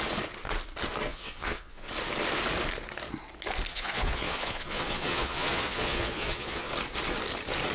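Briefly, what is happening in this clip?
Plastic poly mailer bags crinkling and crackling as they are handled and rummaged through.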